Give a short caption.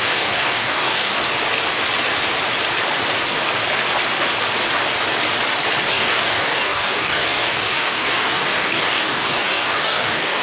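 Steady rush of water running along an indoor water channel.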